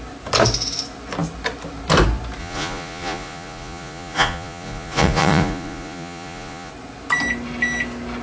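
Countertop microwave oven being loaded: clicks and knocks of the door opening and a cup going in, then a hard clunk of the door shutting about five and a half seconds in. Near the end, two keypad beeps, and the microwave starts running with a steady low hum.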